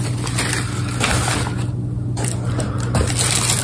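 Crumpled newspaper packing rustling and crinkling in short bursts as it is handled, over a faint steady low hum.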